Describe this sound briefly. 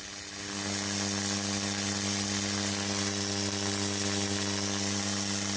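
Slayer-exciter Tesla coil running, its small spark discharge giving a steady buzz and hiss.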